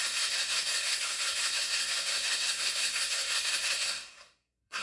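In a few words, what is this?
scooter starter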